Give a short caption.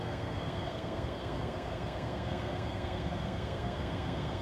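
Steady, loud rumble of a tour boat's engine mixed with wind on the microphone, with a faint steady high whine.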